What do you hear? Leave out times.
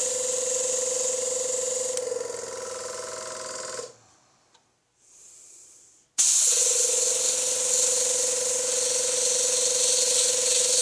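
Airbrush spraying paint with a steady hiss over the steady hum of its air compressor.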